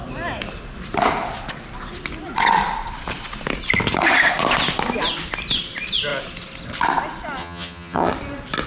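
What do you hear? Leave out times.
Pickleball play on an outdoor hard court: repeated sharp pops of paddles striking the plastic ball and the ball bouncing on the court, at irregular intervals, with players' footsteps and indistinct voices.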